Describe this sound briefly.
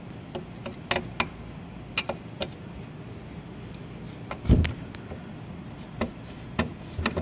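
Scattered clicks and knocks at uneven intervals as a screwdriver turns out the screws holding a factory 6x9 car speaker in its plastic housing, with the housing being handled. A few knocks are louder.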